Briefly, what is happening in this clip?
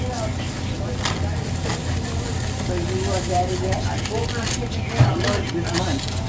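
Deli room sound: faint background voices over a steady low hum.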